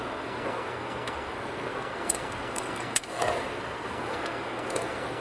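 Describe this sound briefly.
A few sharp clicks and snaps as pliers squeeze a Scotch lock (insulation-displacement) connector shut on a pair of wires.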